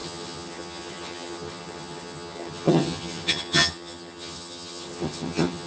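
Soy-sauce marinade poured from a glass bowl into a hot frying pan of onion and garlic, with a steady hiss. About two and a half seconds in come a few sharp clinks of glass on the pan. After that a wooden spatula stirs the sauce, tapping and scraping against the pan.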